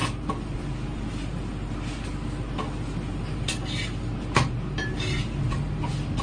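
Scattered clinks and taps of dishes and cutlery, a few seconds apart and sometimes two or three close together, over a steady low hum.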